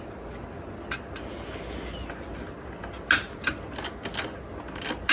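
Hands handling a PC cooling fan and its wire mounting clips while fitting it to a CPU heatsink: a few sharp clicks a second or two apart, the loudest about three seconds in, over quiet rustling.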